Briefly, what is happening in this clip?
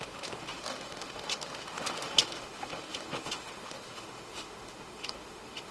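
Four-wheel-drive vehicle crawling slowly over a stony mountain track: irregular clicks and knocks from stones under the tyres.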